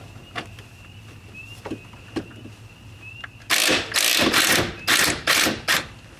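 Ratchet wrench driving a 15 mm socket on a swivel head, clicking in quick strokes: a few faint clicks, then about five loud ratcheting bursts over two seconds and one more shortly after.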